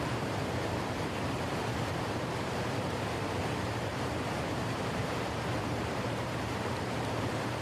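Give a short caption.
A steady, even rushing noise with no breaks and no separate events.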